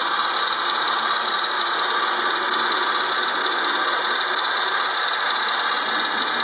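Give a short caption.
A model Class 33 diesel locomotive running along the layout, with a steady diesel-engine sound.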